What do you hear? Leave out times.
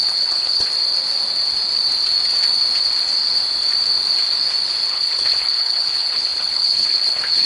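Many hanging Japanese furin wind chimes tinkling faintly now and then, over a steady, unbroken high-pitched drone.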